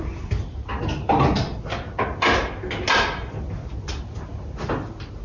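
A string of faint knocks and clicks as the opened driver's door and cab of a Land Rover Series 3 are handled, with a sharper knock about three seconds in.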